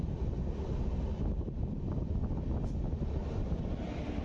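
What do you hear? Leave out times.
Indian Railways express sleeper coach running, heard from its open doorway: a steady rumble of wheels on the rails with wind on the microphone, as the train runs into a station alongside another train.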